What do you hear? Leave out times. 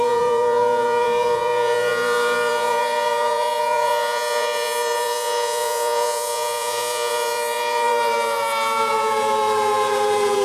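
ACA Hurricane 130 MKII outdoor warning siren sounding a steady tone on test, its horn rotating so the loudness swells gently.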